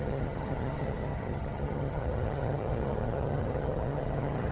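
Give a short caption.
Car driving along a rough unpaved track, heard from inside the cabin: steady engine and tyre noise over the uneven surface.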